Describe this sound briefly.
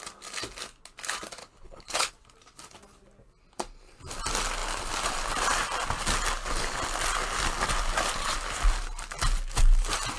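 Trading-card packaging being handled and torn open: a few scattered clicks and rustles.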